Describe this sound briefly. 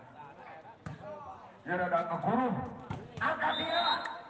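Men's voices calling out loudly during a volleyball rally.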